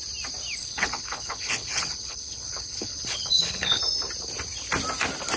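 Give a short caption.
A steady high insect chorus with scattered knocks, clicks and rustles of bamboo poles being handled and bound to a fence post.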